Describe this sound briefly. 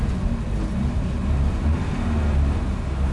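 Renault Clio Sport 182's 2.0-litre four-cylinder engine idling, heard from inside the cabin as a steady, low-pitched drone. Other race cars are idling on the grid around it.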